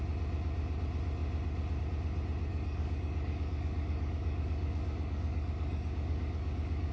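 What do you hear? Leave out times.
A diesel locomotive's horn sounds.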